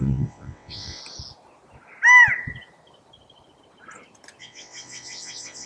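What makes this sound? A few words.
quail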